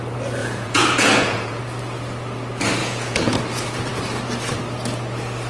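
Clear plastic humidity dome being handled and set over a seedling tray: a few short plastic knocks and rattles, the loudest about a second in, over a steady low hum.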